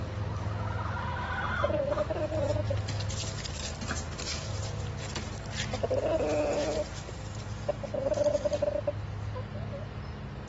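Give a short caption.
Chickens clucking: a few short, low calls now and then.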